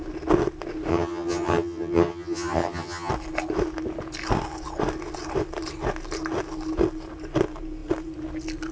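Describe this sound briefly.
Biting and chewing chunks of tinted ice: a dense, irregular run of sharp crunches over a steady low hum.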